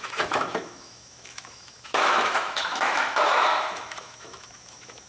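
Hard plastic fuse-box parts and wiring being handled: a few light clicks, then about two seconds in a sudden scraping plastic rattle that fades over about two seconds.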